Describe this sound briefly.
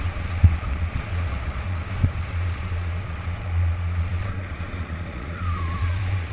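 Skis hissing and scraping over groomed snow on a fast downhill run, under a steady wind rumble on the action camera's microphone.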